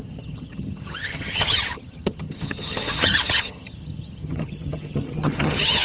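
Spinning fishing reel whirring in three bursts, each about a second long.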